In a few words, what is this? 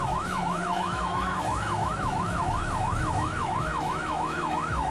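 siren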